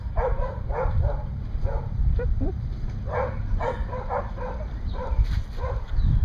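A dog making short repeated sounds, about two a second, under a low rumble that swells near the end.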